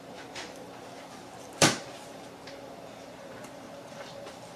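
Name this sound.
knock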